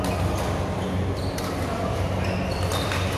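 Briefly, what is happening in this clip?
Badminton rackets striking shuttlecocks, sharp hits at irregular intervals in a large reverberant hall, with short squeaks of court shoes and a steady low electrical hum.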